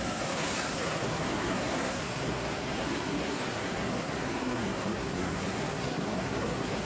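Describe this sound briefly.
Heavy Atlantic breakers crashing against a concrete jetty wall and rock breakwater, with foaming whitewater churning. The surf makes a loud, steady rush with no quiet between waves.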